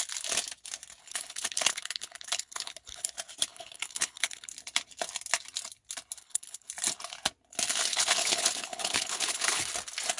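White wrapping paper being torn and peeled off a small glass block, crinkling and crackling under the fingers. After a brief pause about seven and a half seconds in, the crinkling turns louder and denser.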